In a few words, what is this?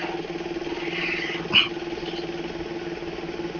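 cat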